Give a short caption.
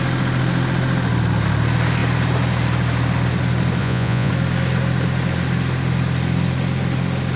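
Engine of a two-wheel tractor on cage wheels running steadily as it drags a levelling board through a flooded rice paddy.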